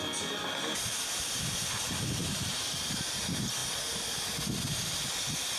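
Gravity-feed paint spray gun hissing steadily as it sprays paint. The hiss starts about half a second in.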